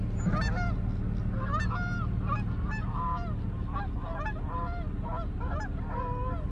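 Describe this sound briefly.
A flock of geese honking, many short calls overlapping and repeating, over a steady low hum.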